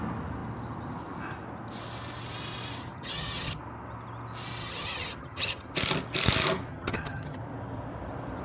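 Cordless drill driving screws through a steel hinge plate into timber. One longer run comes about two seconds in, then a quick string of short, louder bursts a few seconds later as the screws are driven home.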